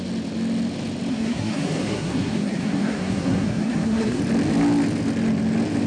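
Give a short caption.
Twin Zenoah ZG 45 two-stroke petrol engines of a giant RC Dornier Do 335 model running on the ground, in the aircraft's nose-and-tail push-pull layout.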